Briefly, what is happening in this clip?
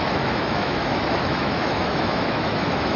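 Steady rushing of a flowing river, an even wash of water noise.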